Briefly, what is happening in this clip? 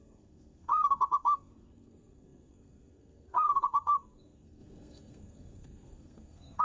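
Zebra dove (local perkutut) singing.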